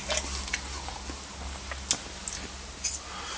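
A person chewing a mouthful of roast grouse, with a few faint clicks of cutlery against the plate.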